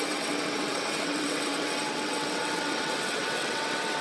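Aérospatiale SA341G Gazelle helicopter running on the ground, spooled up and about to lift off. Its turboshaft whines steadily in several high tones over a loud, even rush from the rotors. A lower tone drops out about three seconds in.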